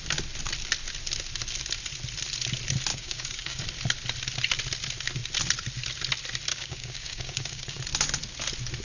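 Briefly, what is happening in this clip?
Wood fire in a fireplace crackling: irregular sharp pops and snaps over a soft hiss, with a low steady hum underneath.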